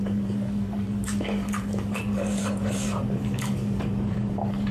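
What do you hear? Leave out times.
Close-miked eating sounds: wet squelching and smacking as rice and chicken curry are squeezed by hand, with chewing and lip smacks, over a steady low hum.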